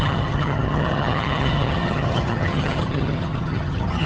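Inline skate wheels rolling on concrete, a steady rushing noise mixed with wind on the microphone, with a single thump a little under three seconds in.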